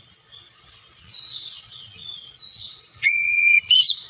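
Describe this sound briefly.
Oriental magpie-robin singing.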